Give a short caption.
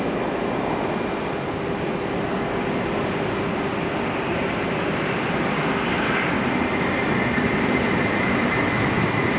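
Twin Pratt & Whitney PW4000 turbofan engines of an Airbus A330-223 at takeoff power during the takeoff roll: a continuous jet roar with a steady whine over it. It grows gradually louder as the airliner accelerates toward the camera.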